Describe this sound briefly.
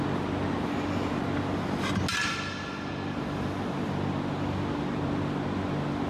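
Steel tire irons clanking against a heavy-duty truck wheel rim while prying the tire bead.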